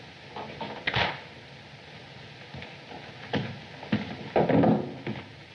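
A few soft knocks and scuffs of people moving about a room, one pair about half a second in and a closer cluster in the second half, over the steady hiss of an old optical film soundtrack.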